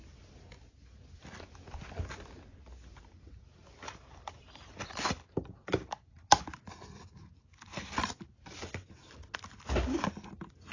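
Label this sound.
booster pack wrapper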